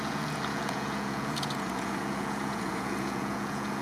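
Lada Niva engine running steadily as the 4x4 climbs a muddy hill, heard as a faint, even drone.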